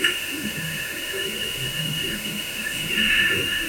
Crane Boom, Zombie Trail, Missouri, USA - Crane Boom
Contact mic attached to a metal lattice boom of a crane abandoned in the woods. The boom is approximately 30 feet long partially suspended above ground. Trees and other plants grow up through the lattice. The wind blows branches and leaves across the boom.